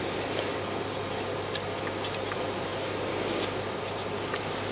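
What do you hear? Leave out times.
Grooming scissors snipping through matted golden retriever fur, cutting out the mats.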